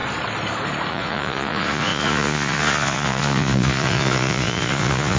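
A motor engine passing by, its hum swelling to a peak about two and a half seconds in and then easing off, with wind buffeting the microphone.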